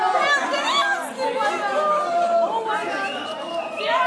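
Several people talking over one another in excited chatter.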